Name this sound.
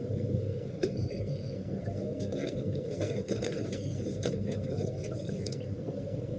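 plastic bag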